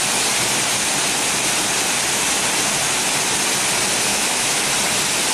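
Small forest waterfall, a single stream falling over a rock ledge into a pool, making a steady rushing hiss. It starts abruptly after a brief silence at the very start.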